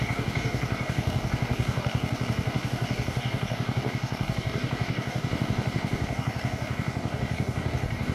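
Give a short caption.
Kamco power tiller's 12 hp single-cylinder diesel engine running steadily with a regular chug as the tiller puddles a wet paddy field, growing gradually fainter as the machine moves away.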